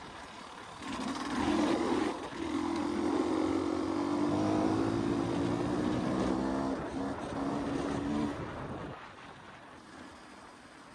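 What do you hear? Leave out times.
2023 KTM 300 EXC single-cylinder two-stroke engine being ridden on a dirt track.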